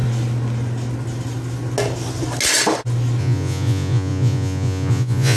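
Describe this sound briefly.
German Shepherd eating from a stainless steel bowl in a raised metal stand.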